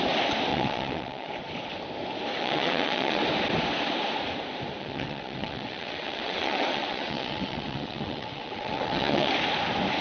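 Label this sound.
waves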